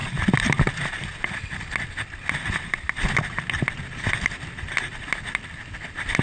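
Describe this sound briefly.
2011 Canyon Nerve AM 7 full-suspension mountain bike clattering down a rough dirt trail.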